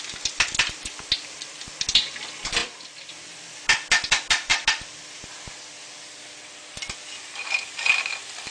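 Metal strainer ladle and wooden spatula knocking and scraping against a wok as fried snack strips are lifted out of the oil to drain, with a quick run of clinks about three and a half seconds in and more clinks near the end as they are tipped onto a ceramic plate.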